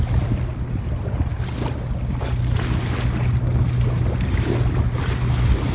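Wind buffeting the microphone in a steady low rumble, over seawater lapping and sloshing against a stone seawall.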